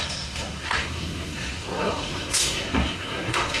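Cutlery and fingers clicking against metal plates and thali trays during a meal, a few sharp clinks about a second apart, over faint low voices.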